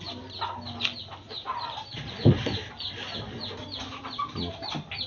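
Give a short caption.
Chickens clucking, with many short falling chirps in quick succession.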